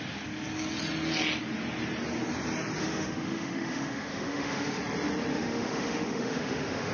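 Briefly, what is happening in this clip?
A pack of stock cars racing on a paved oval short track, engines running loud and continuous, swelling and fading as cars pass the grandstand.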